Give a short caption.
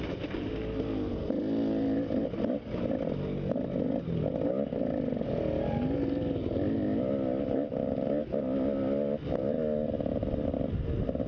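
KTM 200 XC-W's two-stroke single-cylinder engine revving up and down as the bike is ridden hard over a dirt track, its pitch rising and falling with the throttle.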